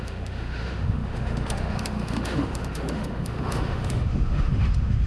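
Wind buffeting the microphone over water lapping against a small boat's hull, with scattered light ticks throughout; the rumble grows a little louder about three and a half seconds in.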